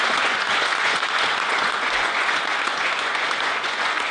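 A roomful of guests applauding, the dense clapping slowly dying down. A brief high whistle-like tone sounds right at the start.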